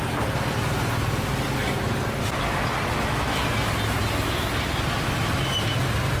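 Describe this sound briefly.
Busy roadside market ambience dominated by road traffic: vehicle engines running and passing.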